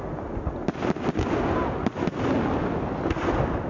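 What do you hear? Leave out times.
Aerial firework shells bursting in a rapid, continuous barrage.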